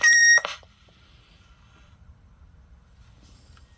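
A short, loud, high-pitched squeal lasting about half a second, just after the start, heard through a CB radio's external speaker. It is typical of acoustic feedback from a handheld radio keyed up close to that speaker.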